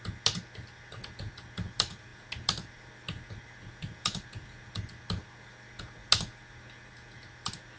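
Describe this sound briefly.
Typing on a computer keyboard: irregular key clicks, some louder than others, over a faint steady hum.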